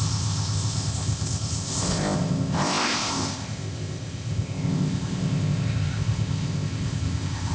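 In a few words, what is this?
car engine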